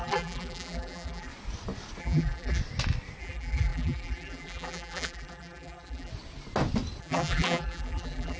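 Scattered clicks and small knocks of hands and a small tool working loose pumice grit around a juniper cutting in a small clay pot, with a few dull thumps; the sharpest clicks come near the end.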